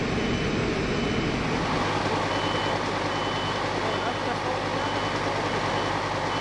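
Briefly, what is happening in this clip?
Heavy truck engines running steadily.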